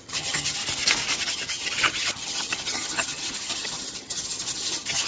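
Steel wire brush scrubbing rust and scale off the face of a car's front wheel hub, with rapid back-and-forth scratching strokes, cleaning the mating surface after the brake rotor is removed.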